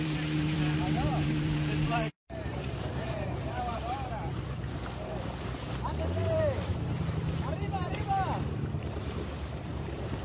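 Outboard motor of a long river canoe running steadily under way. After a break about two seconds in, water rushes and splashes against the hull and a wading man's legs as the motor runs on, its pitch rising about six seconds in.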